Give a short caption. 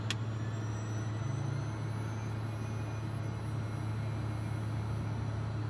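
Steady cockpit drone of a Cessna Citation Mustang's twin Pratt & Whitney PW615F turbofans at low thrust.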